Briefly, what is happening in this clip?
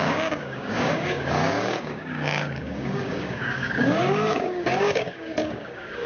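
Car engines revving up and falling back again and again as cars drift, with tyres spinning and skidding on snow.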